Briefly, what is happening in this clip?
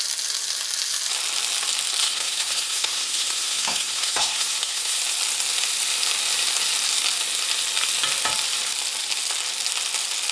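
Chicken breasts frying in oil and butter in a cast-iron skillet: a steady sizzle.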